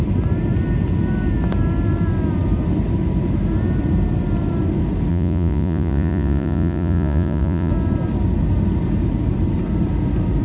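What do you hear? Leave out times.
Steady low rumble of airliner cabin noise, engines and airflow, on the landing approach. Over it a high voice rises and falls in several long drawn-out cries, like a young child crying in the cabin.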